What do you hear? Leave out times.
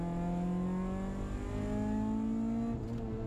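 Supercharged Honda K20 inline-four in a Civic, heard from inside the cabin while driven hard on track: revs climb and fall over and over through acceleration, gear changes and corners, with a few quick dips and rises in pitch.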